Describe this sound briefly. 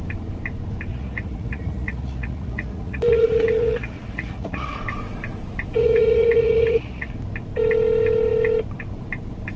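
Unanswered phone call heard through a mobile phone.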